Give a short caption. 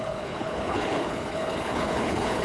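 Keikyu 2100-series electric train running through the station, with wheels on the rails.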